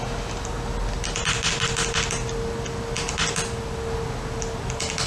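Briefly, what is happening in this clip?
Computer keyboard typing in three short bursts of quick key clicks, over a faint steady hum.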